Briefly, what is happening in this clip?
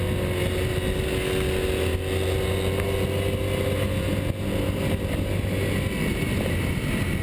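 Small motorbike engine running on the road at speed, heard close with wind rushing over the microphone.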